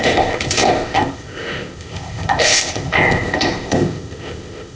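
Brake caliper wind-back tool being turned against a rear caliper piston to screw it back into the caliper: metal clicking and scraping in four short spells.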